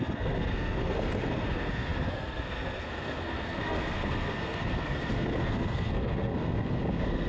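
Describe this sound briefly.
Motorbike riding along a rough dirt road: steady engine and road noise throughout.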